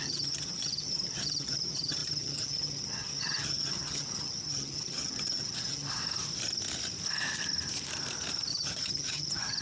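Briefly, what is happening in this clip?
Full convex-ground knife blade shaving fatwood into curls: a run of short, dry scrapes and clicks. Under it, insects trill steadily with repeated short chirps.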